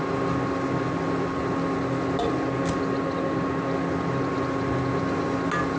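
Hot oil sizzling steadily as breaded snacks deep-fry in a pan, over a steady hum. A few sharp metal clicks of the turner against the pan: one about two seconds in, a fainter one half a second later, and two close together near the end.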